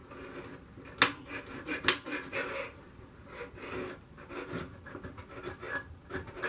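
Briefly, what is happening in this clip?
Hands working a part back into place inside a vintage upright freezer cabinet.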